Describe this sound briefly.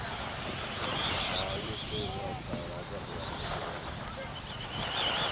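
Radio-controlled 1/10-scale electric off-road buggies racing.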